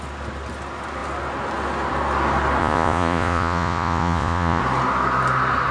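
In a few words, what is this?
car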